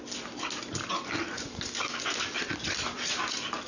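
A dog panting and breathing hard right at the microphone, in quick, irregular breaths.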